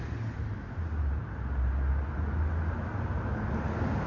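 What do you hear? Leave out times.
Street traffic noise.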